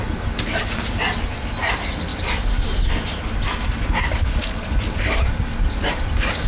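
A Labrador and a greyhound play-fighting: short, scattered dog sounds come every half second to a second, with a louder thump near the end.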